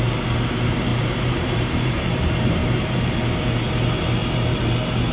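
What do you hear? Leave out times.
Steady low electrical hum with a hiss from the powered-up 1976 Zenith Chromacolor II console TV chassis, which is running without high voltage.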